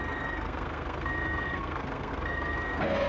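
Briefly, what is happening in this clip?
Tractor engine sound running steadily.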